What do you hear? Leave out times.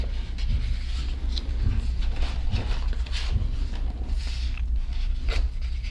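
Pages of an album photo book being turned and handled: irregular paper rustles and soft flicks.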